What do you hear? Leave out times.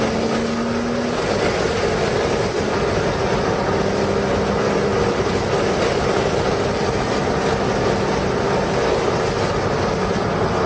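Porsche race car's engine running on track under part throttle, heard from inside the car over heavy wind and road noise.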